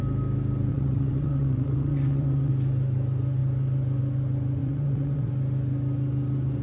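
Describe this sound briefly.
Dodge Neon SRT-4's turbocharged 2.4-litre four-cylinder idling: a steady low rumble.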